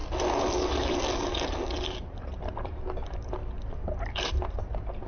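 A long, loud slurp of saucy fire-chicken noodles being sucked into the mouth, lasting about two and a half seconds. It is followed by wet chewing and smacking clicks, with a second short slurp about halfway through.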